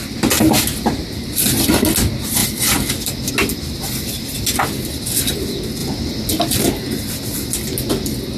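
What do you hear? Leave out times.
Metal cooking pots knocking and clinking now and then as they are handled.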